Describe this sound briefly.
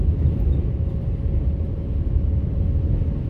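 Interior of a New Flyer D35LFR diesel city bus under way.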